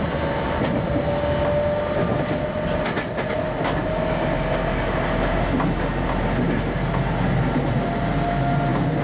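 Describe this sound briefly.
Tokyo Metro 05 series electric train running between stations.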